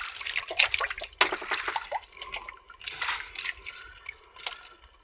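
Wet fishing net being hauled in by hand, with water dripping and trickling off the mesh and irregular little crackles and slaps as it is pulled, thinning out near the end.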